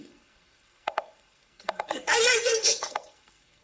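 A few short, soft knocks of online chess move sounds during a fast bullet game, with a loud wordless vocal outburst from the player in the middle as he loses a knight to a trap.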